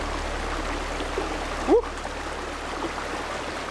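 Small mountain stream running over rocky cascades and little waterfalls, a steady wash of water.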